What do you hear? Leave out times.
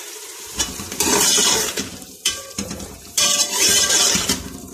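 Slotted metal spatula scraping and clinking against the sides and bottom of an aluminium pressure cooker as mutton and tomatoes are stirred, in irregular strokes, over a steady sizzle of frying on a high flame.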